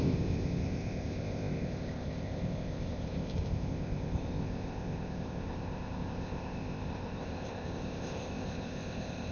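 Steady rumble of road traffic and idling trucks, heard from beside an expressway parking area.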